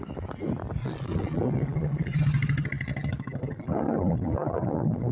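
A motor vehicle passing on the road close by, its engine hum swelling to its loudest a little past the middle and then easing off.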